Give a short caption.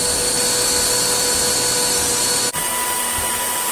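PowerForce Compact upright vacuum cleaner running steadily with a whine, sucking through a hose pushed into a dryer's rear vent hole.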